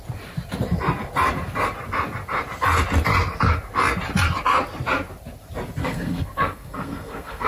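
Alaskan Malamutes panting in quick short breaths while they play-wrestle, busiest about three to five seconds in.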